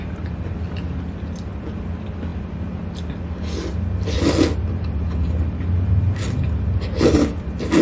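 A person slurping thin wheat noodles in broth (janchi guksu) off chopsticks: three quick hissing slurps about halfway through, and three more near the end.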